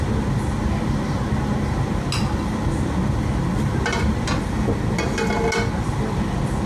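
Metal cookware knocking and clinking as a hand handles a frying pan on a gas range: a single click, then a quick cluster of clinks with one sharper ringing knock near the end. A steady low rumble lies underneath.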